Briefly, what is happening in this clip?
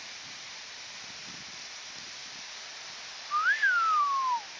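Steady hiss of surf and wind.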